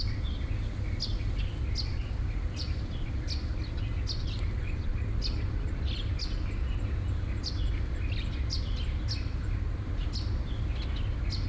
In the temple plaza, Hot weather, Traffic Sound, Birdsong, Small village